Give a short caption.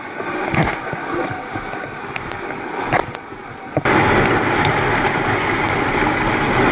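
Thundercat racing inflatable's outboard motor running as the boat slams through swell, with sharp slaps of the hull and spray hitting.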